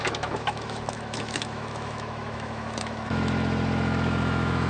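An engine running steadily, with a few clicks and knocks in the first second; the engine gets louder about three seconds in.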